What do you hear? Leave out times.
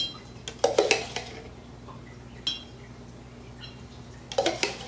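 Metal spoon stirring in a plastic cup of sugar water.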